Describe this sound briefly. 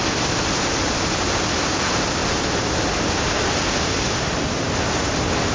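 Ocean surf making a steady, even rushing noise, with no separate wave crashes standing out.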